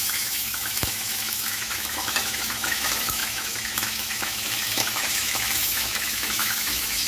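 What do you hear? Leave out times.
Fish frying in a pot of hot oil: a steady sizzle.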